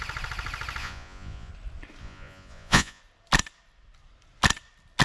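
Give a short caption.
Airsoft guns firing.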